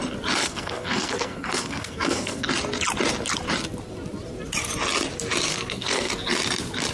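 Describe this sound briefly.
Close-up chewing and biting of crispy deep-fried pork knuckle (crispy pata), with many irregular crisp crunches of the fried skin and two short pauses.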